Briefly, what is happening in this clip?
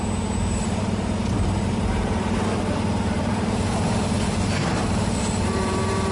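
CNC camless wire forming machine running with a steady low hum as its tools feed and bend flat copper wire.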